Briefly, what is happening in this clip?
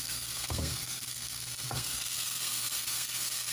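Cut-up chicken breast sizzling steadily in hot oil in a pan.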